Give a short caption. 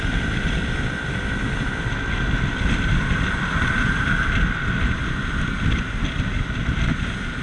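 Vespa GTS Super Sport 125's single-cylinder four-stroke engine running under way, with heavy wind buffeting on the microphone and a steady high whine.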